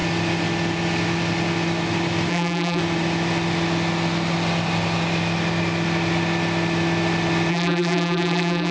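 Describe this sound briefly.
Piston engine and propeller of a light single-engine aircraft droning steadily in cruise flight, heard from inside the cockpit, slowly growing a little louder.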